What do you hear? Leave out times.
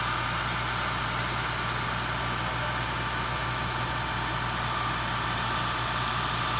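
Steady vehicle engine hum with road or wind hiss.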